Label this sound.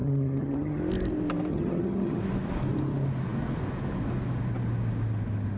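car engine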